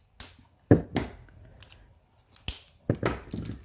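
Plastic Stampin' Blends alcohol markers being handled on the table: a series of short clicks and knocks as markers are capped, set down and picked up, the loudest about a second in.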